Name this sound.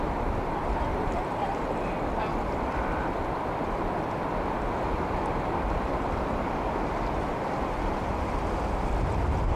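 ocean waves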